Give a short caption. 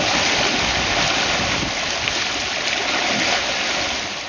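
Fast river current rushing steadily around an aluminum boat being worked upstream through rapids.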